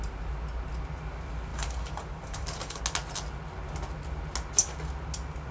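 Light, irregular typing clicks, a few taps at a time, with the sharpest click about four and a half seconds in, over a faint steady low hum.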